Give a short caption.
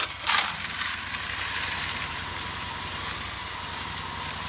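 An engine running steadily while ground chicken feed pours out of a metal chute into a plastic bucket with a steady hiss.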